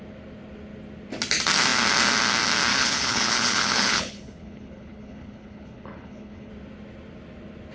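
Arc welding: a single tack weld, a loud, even buzzing crackle that starts about a second in and lasts about three seconds, fixing a steel collector box to a smoker's tank. A steady low shop hum runs underneath.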